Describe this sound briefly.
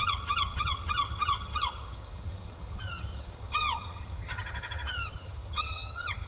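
Outdoor nature ambience: many birds chirping and singing together.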